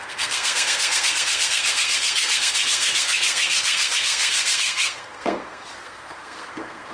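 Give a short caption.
Hand sanding of cedar strips with a sandpaper block.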